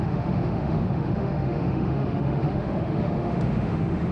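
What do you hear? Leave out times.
Steady road and engine noise heard inside a car's cabin while driving on a motorway, a low rumble. The higher hiss drops away abruptly a few times.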